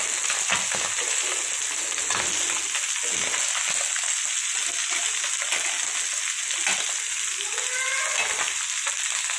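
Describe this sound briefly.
Rava-coated small fish shallow-frying in oil on a flat pan, a steady hissing sizzle that swells louder several times.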